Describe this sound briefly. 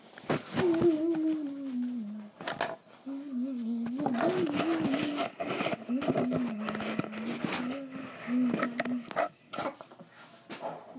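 A young girl humming a long, wavering low tune, with several sharp clicks and knocks from handling things close to the microphone.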